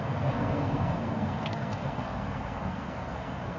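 Steady low outdoor rumble with a couple of faint clicks near the middle.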